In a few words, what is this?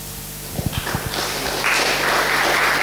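applause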